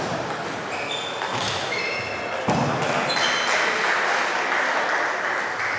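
Table tennis ball clicking off bats and table during a short rally, against the murmur of a busy hall.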